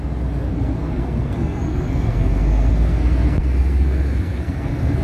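Steady rumble of road traffic on a wet street, with a single sharp click about three and a half seconds in.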